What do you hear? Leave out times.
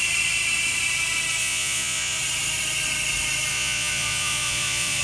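Strummer 350 mountain bike freehub ratcheting as the rear wheel coasts: a loud, high, wasp-like buzz whose pitch slowly falls as the wheel slows.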